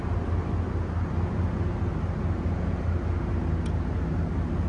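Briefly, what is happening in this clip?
Diesel engine of a standing passenger train running steadily at idle, a loud low hum with a fast pulse.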